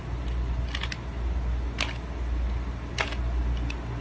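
Plastic 2x2 Rubik's cube being turned by hand: short clicks and clacks of the layers turning and snapping into place, one or two at a time about a second apart.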